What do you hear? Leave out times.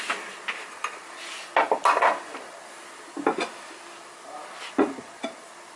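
Kitchen clatter of a knife, an enamel dish and a ceramic clay pot being handled and set down on a wooden cutting board.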